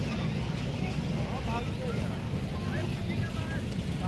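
Crowd voices and scattered children's calls over a steady low rumble.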